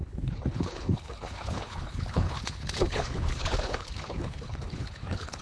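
Wind buffeting the camera microphone and water slapping against a kayak hull, mixed with short knocks and rattles from a fishing rod and reel being worked.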